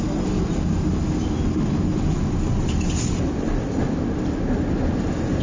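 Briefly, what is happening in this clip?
Tatra T3 tram running along the rails, heard from inside the car: a steady rumble of wheels and running gear with a constant hum, broken by a few sharp clicks.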